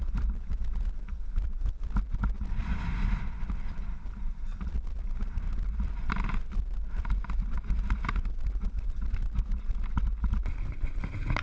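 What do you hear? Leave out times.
Mountain bike riding down a rough gravel and rock trail, heard from a camera on the rider or bike. Wind buffets the microphone in a steady low rumble, and the tyres crunch over loose stones while the chain and frame give sharp rattling clicks over the bumps.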